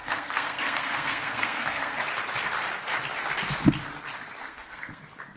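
Audience applauding, starting suddenly and fading away over the last two seconds. A single dull thump about three and a half seconds in.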